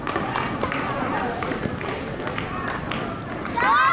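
Badminton hall ambience between rallies: faint distant voices with scattered clicks and short squeaks from play on neighbouring courts. A louder call rises and falls near the end.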